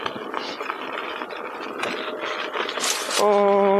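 Electric unicycle rolling on a dirt path, its tyre crunching over gravel with small clicks. Near the end comes a loud, steady buzzing horn tone lasting under a second, sounded as the rider comes up on people ahead.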